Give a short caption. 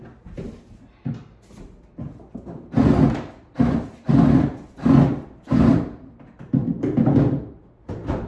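Knocks and thumps of the over-the-range microwave bumping against the wooden kitchen cabinet as it is pushed and fitted into place.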